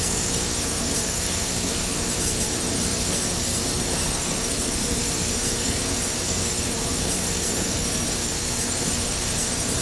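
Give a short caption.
Steady hiss with a faint electrical hum and nothing else: the recorded broadcast's sound is missing while its picture runs on, leaving only the tape and line noise.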